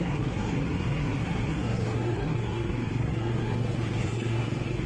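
Inside a moving truck's cab: the engine runs steadily at cruising speed with road and wind noise underneath.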